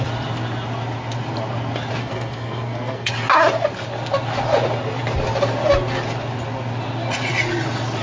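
Metal spoon stirring a stew in a pot, with a few knocks and scrapes against the pot, the loudest about three and a half seconds in, over a steady low hum.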